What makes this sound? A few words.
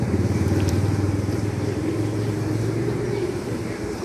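vehicle engine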